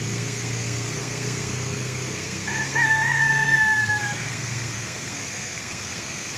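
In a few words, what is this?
rooster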